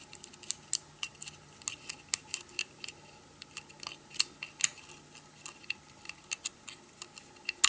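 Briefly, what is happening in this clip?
Steel hook pick clicking and scraping on the pins inside a Chateau C970 disc padlock's keyway, held under a tension wrench as the pins are lifted one by one.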